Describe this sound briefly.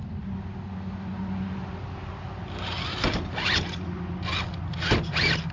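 Electric motor and geared drivetrain of a Gen8 1/10-scale RC rock crawler whirring in short, irregular throttle bursts as it climbs, with its tyres and chassis scraping and knocking on the rocks.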